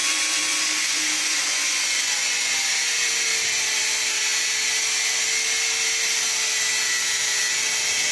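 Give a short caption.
Handheld angle grinder with a thin cutting disc cutting through a stainless steel railing pipe: a steady, loud, high-pitched grinding hiss with the motor's whine underneath.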